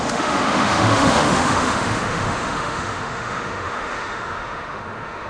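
Jet engine noise of a four-engine Boeing 747-400 climbing out after takeoff. It is a broad rushing rumble that swells to a peak about a second in, then slowly fades as the aircraft moves away.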